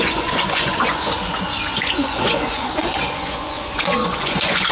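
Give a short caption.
Vegetables being washed by hand in a steel bowl of water: water sloshing and dripping.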